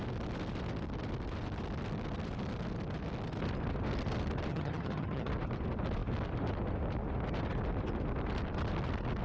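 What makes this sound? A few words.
motorcycle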